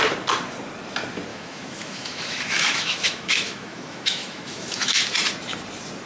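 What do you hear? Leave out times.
Handling noise.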